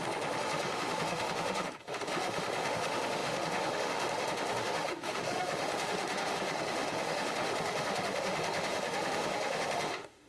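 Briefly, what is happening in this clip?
Electric sewing machine running steadily as it top-stitches around a padded cotton piece.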